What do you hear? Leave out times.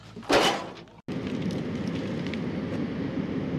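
Clattering knocks of storm debris being handled.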